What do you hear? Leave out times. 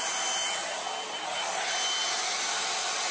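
Plavogue one-step hair dryer brush running continuously as it blows hot air through the hair, a steady blowing noise with a thin high whine; the level dips briefly a few times.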